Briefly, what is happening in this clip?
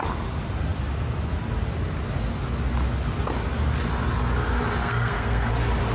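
Tennis racket striking a ball on one-handed backhand groundstrokes.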